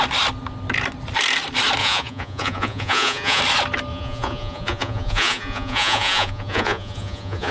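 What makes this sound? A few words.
power drill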